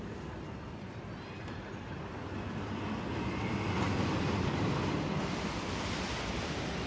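Arrow Dynamics steel roller coaster train rumbling along its track, loudest about halfway through as it passes overhead.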